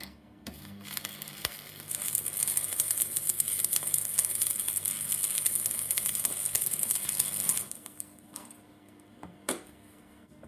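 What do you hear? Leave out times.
Stick (arc) welding.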